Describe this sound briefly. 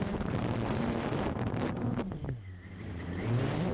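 Blade drone's electric motors and propellers whining steadily over a rush of wind noise.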